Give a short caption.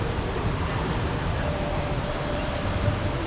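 Steady rush of falling water from the Rain Vortex, a large indoor waterfall, with a faint murmur of voices from the crowd.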